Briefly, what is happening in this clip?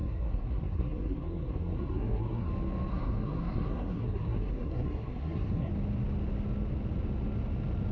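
Caterham 620R's supercharged four-cylinder engine running at speed on track, heard from the open cockpit under heavy wind and road rush.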